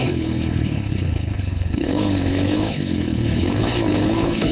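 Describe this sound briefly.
Dirt bike engine running under changing throttle, its pitch rising and falling again and again as the rider opens and closes the throttle along the trail.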